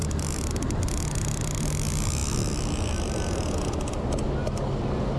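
Boat engine running steadily at trolling speed with rushing wind and water. Runs of sharp rapid clicks come near the start and again about four and a half seconds in.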